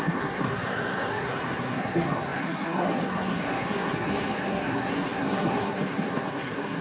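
Motorbike engine running at a steady speed while riding, its even drone over a constant rushing noise.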